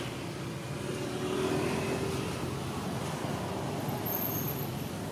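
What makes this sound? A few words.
background rumble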